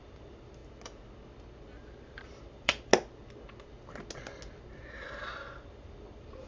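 Hands and bracelets knocking together while signing: a few light taps, then two sharp slaps close together about two and a half seconds in. A few more light clicks follow, then a soft brushing rustle.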